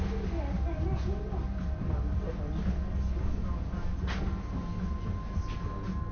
Hafenbaude, Berlin Köpenick - pub ambience
Hafenbaude, a little pub at the ferry boat pier, Sunday afternoon ambience
(Sony PCM D50, Primo EM172)
Berlin, Germany, 16 October, ~14:00